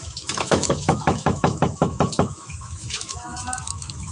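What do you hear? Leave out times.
Knocking on a door.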